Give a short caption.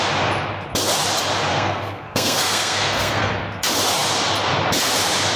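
Compensated Glock 17 9 mm pistol fired single shots in an indoor range, each shot echoing off the walls.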